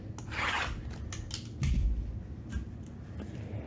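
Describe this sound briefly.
Rubbing by hand against a surface.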